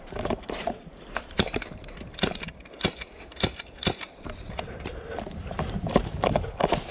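Footsteps walking through dry fallen leaves, crunching and rustling about every half second.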